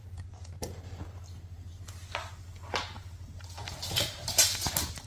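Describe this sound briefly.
Two Shiba Inus, a puppy and an adult, play-wrestling.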